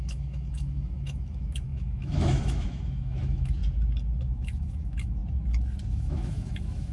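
Car engine idling steadily, heard from inside the cabin, with scattered small clicks. A brief rush of noise comes about two seconds in.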